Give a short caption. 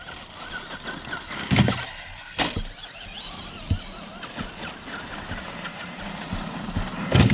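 Electric Traxxas RC trucks running on gravel: motor whine rising and falling as they speed up and slow, with tyres scrabbling on loose gravel. A few dull thumps.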